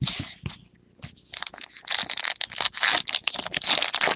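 Foil wrapper of a baseball card pack being torn open and crinkled: a brief rustle, a pause, then about three seconds of dense crackling that is loudest near the end.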